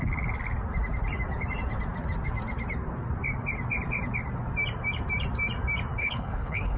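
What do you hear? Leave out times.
Backyard songbirds singing.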